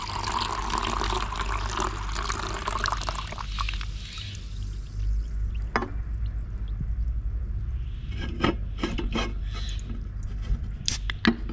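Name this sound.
pouring liquid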